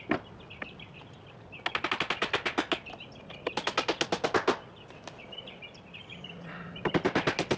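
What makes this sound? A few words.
impact driver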